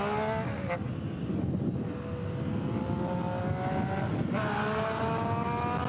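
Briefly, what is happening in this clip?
Motorcycle engine accelerating hard through the gears.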